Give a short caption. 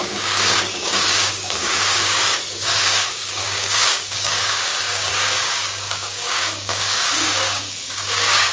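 Paratha frying in oil in a non-stick frying pan, sizzling steadily.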